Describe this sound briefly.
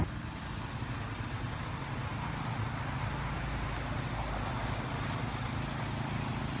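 A small engine-driven miniature railway locomotive approaching, its engine running steadily and growing louder as it nears.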